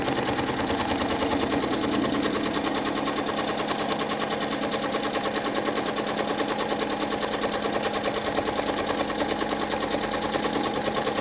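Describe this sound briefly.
Embroidery machine stitching steadily as it sews the backing fabric onto a quilt block in the hoop.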